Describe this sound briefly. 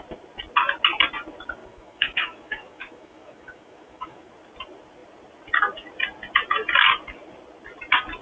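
Computer keyboard typing in quick irregular bursts of faint clicks, with short pauses between the bursts.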